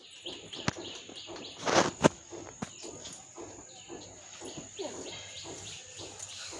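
Birds chirping over a steady high insect drone, with a few sharp knocks about one and a half seconds in.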